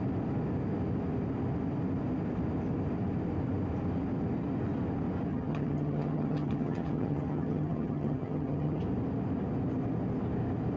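Steady cabin noise of an Airbus A320 in flight on approach, heard from a seat over the wing: its CFM56 turbofan engines and the rush of air over the fuselage, a constant deep roar.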